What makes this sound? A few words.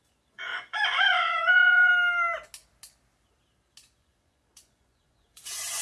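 rooster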